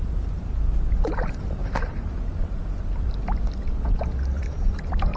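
Lake water lapping, with small splashes and drips scattered through, over a steady low rumble.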